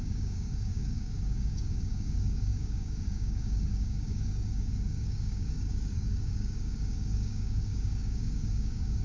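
1997 Honda Del Sol idling while parked, heard from inside the cabin, with the heater blower fan pushing hot air out of the dash vents: a steady low rumble under an even hiss of air.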